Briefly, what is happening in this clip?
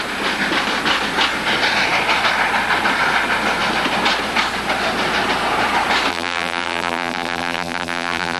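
Passenger train hauled by Southern Pacific 786, a 2-8-2 Mikado steam locomotive, heard from aboard the coaches: a steady hiss and rumble of wheels on the rails, with scattered clicks.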